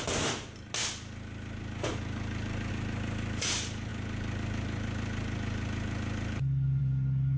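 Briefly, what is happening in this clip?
Stripped hydraulic fan pump parts, an aluminium housing and small steel pieces, being handled and set down on a metal workbench.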